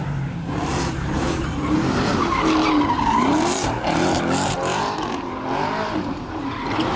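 A car doing donuts: the engine is held at high revs, its pitch wavering up and down with the throttle, over the continuous screech of spinning tyres skidding on pavement.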